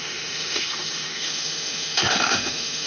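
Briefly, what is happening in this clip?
Tap water running into a stainless steel sink and splashing over crabs as they are rinsed and scrubbed by hand, with occasional light clicks of shell.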